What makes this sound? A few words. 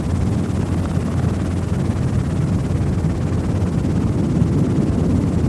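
aircraft engine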